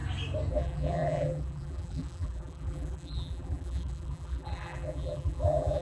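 A dove cooing in two short phrases, each a few brief notes ending on a longer one: one about a second in, the other near the end. A faint low hum underlies the first couple of seconds.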